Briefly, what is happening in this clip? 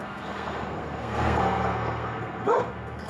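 Dog barking.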